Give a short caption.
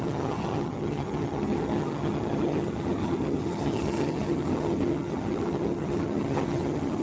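Hokuso Railway 9000 series electric train pulling into a station platform and slowing to a stop.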